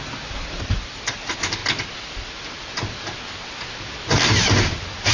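A few light clicks and knocks of handling, then, about four seconds in, a cordless drill runs twice in short bursts, driving screws into the seat back of a pontoon boat seat.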